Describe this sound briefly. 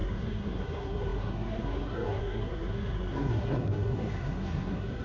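Volvo long-reach demolition excavator running with a steady engine drone and high steady tones, and a few sharp knocks and crashes as concrete is broken off a building being demolished.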